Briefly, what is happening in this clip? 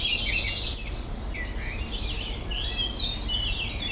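A songbird singing.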